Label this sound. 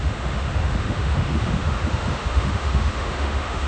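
exhaust fan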